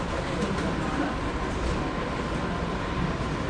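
Steady rumbling background noise, with faint scratches of chalk on a blackboard as lines are drawn.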